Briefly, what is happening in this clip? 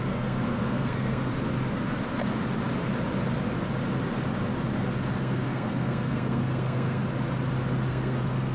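Steady hum and rush of a walk-in cooler's refrigeration fans, holding one low pitch throughout.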